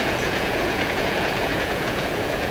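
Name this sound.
freight train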